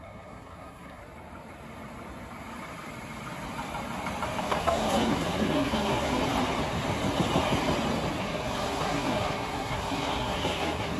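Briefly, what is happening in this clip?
NSW TrainLink Xplorer diesel multiple unit running through a station without stopping.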